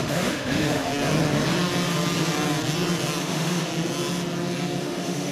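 A pack of small two-stroke kids' motocross bikes accelerating off the start together. Many engines rev and rise in pitch over one another at first, then settle into a steadier, overlapping drone as the pack pulls away.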